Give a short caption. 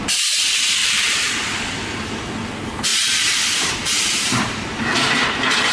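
Pneumatic clamps on an automatic longitudinal seam welding machine venting compressed air as they release the seamed sheet: a series of sudden hisses that each fade away.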